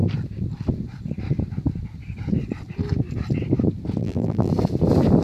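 A yellow Labrador retriever making excited dog noises while it tugs at and chases a thrown stick, with a short whine-like tone about two and a half seconds in. A louder rush of noise comes in near the end.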